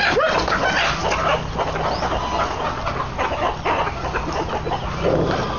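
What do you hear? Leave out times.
Flock of hens and roosters clucking.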